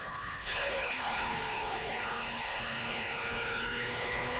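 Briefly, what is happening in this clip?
Electric hand planer running as it shaves down a wooden plank: a high motor whine whose pitch sags and recovers as the blades bite into the wood.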